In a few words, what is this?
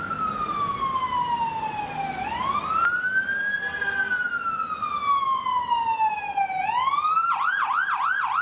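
siren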